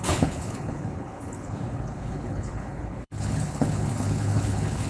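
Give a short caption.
Thick tomato and plum chutney sizzling faintly in a nonstick wok over a gas burner, almost cooked down.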